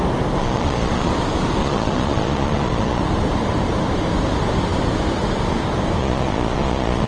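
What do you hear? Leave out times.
Fast river water rushing over shallow rapids: a steady, loud rush of noise.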